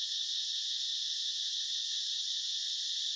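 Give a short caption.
A steady, high-pitched chorus of calling animals: one unbroken drone with no low tones.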